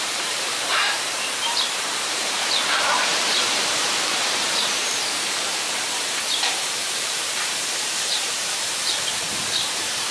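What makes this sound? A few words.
outdoor ambience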